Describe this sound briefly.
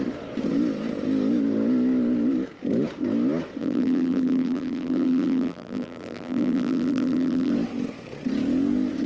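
Beta 300 RR single-cylinder two-stroke enduro motorcycle engine revving up and down again and again under a constantly changing throttle, with several brief drops in level where the throttle is shut.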